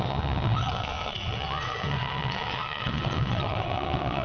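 Rubber-soled sneakers squeaking on a hardwood gym floor during a volleyball rally: several held squeaks that start suddenly and step in pitch. A sharp slap of a hand hitting the volleyball comes right at the start, over players' voices echoing in the hall.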